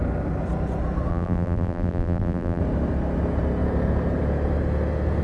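Motorcycle engine running steadily while riding, a continuous low rumble mixed with road and wind noise.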